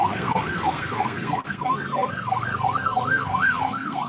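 A siren wailing quickly up and down, about two and a half sweeps a second, over the low rumble of truck engines.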